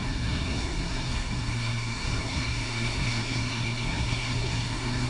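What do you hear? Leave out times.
Racing kart engine at speed, heard close up from on board the kart over rushing noise.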